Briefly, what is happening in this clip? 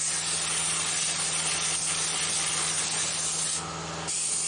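Compressed air from an air compressor blasting into a PC case: a loud, steady hiss.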